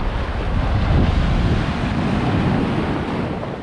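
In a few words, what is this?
ocean waves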